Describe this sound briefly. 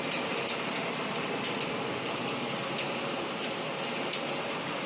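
Macaroni production line with a single-screw extruder running.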